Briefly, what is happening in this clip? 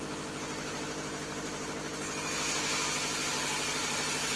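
Bandsaw mill running with a steady mechanical drone while a log is fed through the blade.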